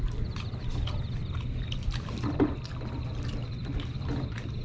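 Close-up eating of crispy fried chicken drumsticks: chewing with irregular small crunches and mouth smacks, over a steady low hum.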